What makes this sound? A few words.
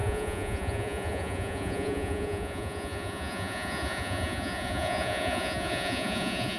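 diesel locomotive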